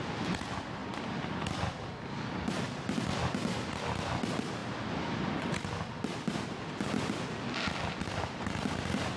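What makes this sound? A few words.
fireworks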